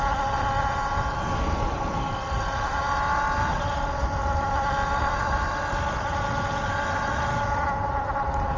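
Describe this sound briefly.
High-power electric bike motor whining as it accelerates.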